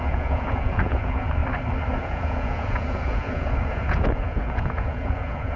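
Fishing trawler's engine running steadily, with wind buffeting the microphone. A few light knocks, the loudest about four seconds in.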